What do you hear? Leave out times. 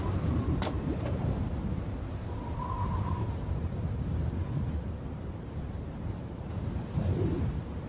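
Steady low rumbling noise like wind.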